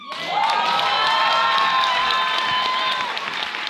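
A live audience applauding and cheering, with a long held shout of cheering carried over the clapping from about half a second in to about three seconds in.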